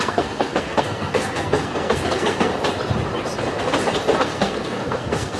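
Alishan Forest Railway narrow-gauge train running, heard from inside the carriage: a steady rumble of wheels on rail with many irregular clacks and rattles.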